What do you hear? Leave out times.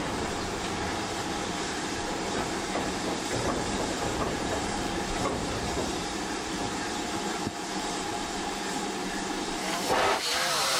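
Ivatt Class 2MT 2-6-0 steam locomotive hissing steam at close range.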